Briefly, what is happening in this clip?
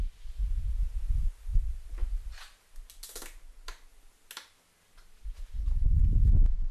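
An acrylic cutter scoring a plexiglass sheet along a wooden straightedge, giving sharp scraping clicks, mixed with bouts of low thudding and rumbling from handling the sheet.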